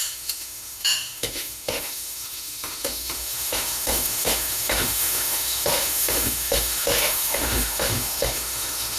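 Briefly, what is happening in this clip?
Minced garlic sizzling in hot oil in an aluminium wok as it is sautéed, with a metal spatula scraping and clinking against the pan in repeated sharp clicks while stirring.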